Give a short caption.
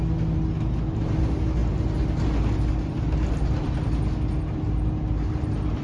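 Scania K230UB bus's 8.9-litre five-cylinder diesel engine and ZF Ecomat automatic drivetrain running as the bus drives along, heard from inside the cabin near the rear. A steady low drone.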